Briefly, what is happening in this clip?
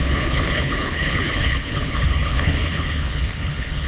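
Snowboard sliding and carving over packed snow: a steady scraping hiss that swells and fades with each turn, mixed with wind rushing over the microphone.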